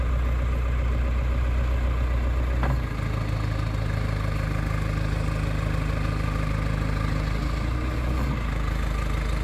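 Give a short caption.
John Deere backhoe loader's diesel engine running steadily while the loader and backhoe are worked.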